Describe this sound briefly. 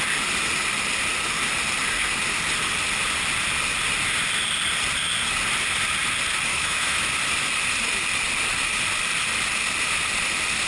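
Steady rush of wind and spraying water while water skiing behind a towboat, with the boat's engine running under it.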